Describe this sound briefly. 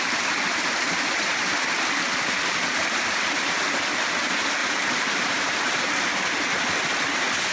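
Small waterfall cascading over rock ledges: a steady rush and splash of falling water.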